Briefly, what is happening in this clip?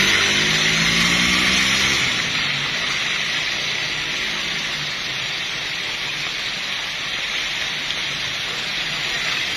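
Vehicle engines running past on a wet road over a steady hiss.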